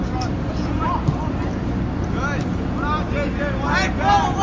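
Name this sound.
shouting people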